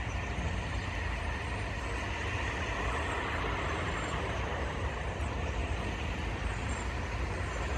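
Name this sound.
traffic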